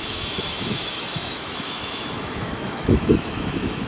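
Turbofan engines of an IndiGo Airbus A320-family jet running at low thrust as it taxis: a steady jet noise with a high whine. A couple of low thumps come about three seconds in.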